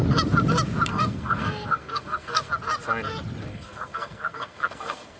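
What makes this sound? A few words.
goose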